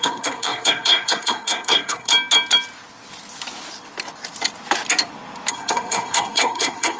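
Rapid, even metal-on-metal tapping, about four strikes a second with a short ringing ping on each, as a hand tool used as a hammer drives the parking brake cable's retaining clip into place at a rear brake caliper. The tapping stops for about two seconds partway through, then starts again.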